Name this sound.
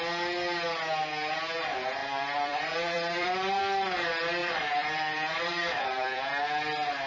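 chainsaw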